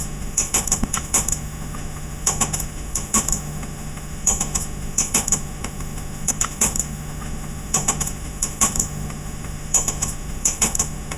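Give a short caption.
Stiff paper or card rustling and being cut, with a few sharp cracks.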